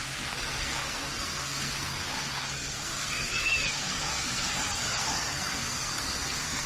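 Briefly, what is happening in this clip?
Beach ambience: a steady hiss of small waves washing on the shore.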